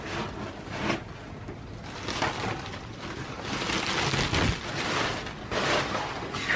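Packaging being handled as a bulb-framed vanity mirror is unpacked from its foam packing: a soft rustle of sheets with a few short clicks and knocks.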